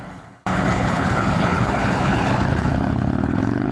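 Touring motorcycle engine running steadily under way. It starts abruptly about half a second in and then holds an even level.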